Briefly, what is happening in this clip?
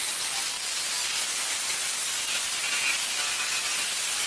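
A few light clinks of tools on metal.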